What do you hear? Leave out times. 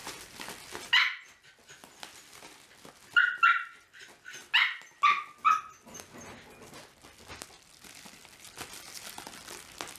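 Shiba Inu giving short, high-pitched yips and whines.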